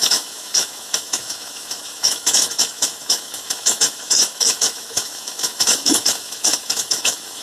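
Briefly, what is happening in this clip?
Batter-coated bacon frying in a pan of hot vegetable oil.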